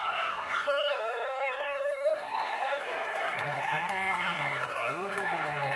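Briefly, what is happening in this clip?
Football spectators shouting and cheering, many voices yelling over one another, some holding long drawn-out yells, as a ball carrier breaks through and scores.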